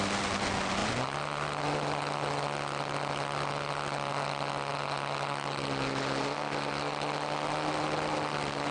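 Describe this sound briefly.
RC model airplane's motor and propeller running steadily, heard from a camera mounted on the plane.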